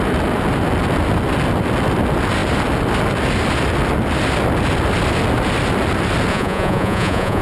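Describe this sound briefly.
Steady loud rush of wind over an onboard GoPro camera mounted under the wing of a ParkZone Habu electric ducted-fan RC jet in flight, mixed with the ducted fan running.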